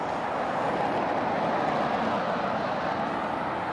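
Passing road traffic: a steady rush of tyre and engine noise on an asphalt street.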